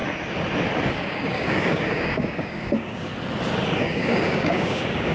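Propane flame weeder torch giving a steady rushing sound of escaping gas, with two sharp clicks about two and a half seconds in.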